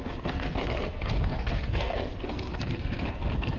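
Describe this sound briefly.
Canyon Spectral full-suspension mountain bike ridden fast down a dirt and rocky singletrack: tyres rolling and crunching over dirt and rocks, with frequent knocks and rattles from the bike, over a steady rumble of wind on the microphone.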